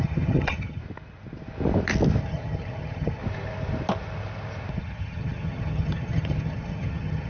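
Three sharp knocks of a baseball striking, about a second and a half to two seconds apart, over a steady low background hum.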